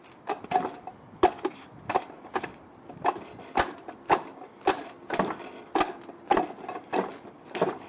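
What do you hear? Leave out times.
Wing Chun wooden dummy being struck in a free-flow form.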